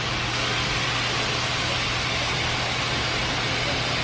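Pet grooming blow dryer running steadily: a loud, even rush of air over a constant low motor hum.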